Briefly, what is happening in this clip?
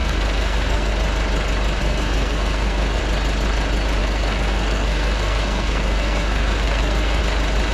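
Nissan Cabstar truck's diesel engine running steadily, powering the hydraulics of its Multitel truck-mounted boom lift as the boom is raised and swung.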